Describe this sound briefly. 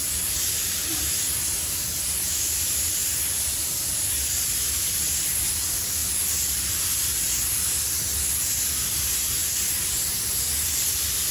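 Compressed-air gravity-feed paint spray gun hissing steadily as it sprays paint.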